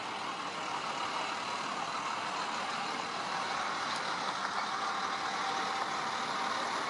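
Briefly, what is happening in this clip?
Flatbed tow truck's engine running close by, a loud, steady noise.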